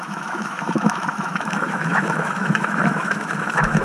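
Underwater ambience picked up by a camera in a housing: a steady hiss and rumble with scattered short clicks.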